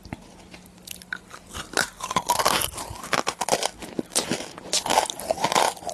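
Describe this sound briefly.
Close-up mouth sounds of someone crunching and chewing a hard, gritty substance. A few faint clicks come first.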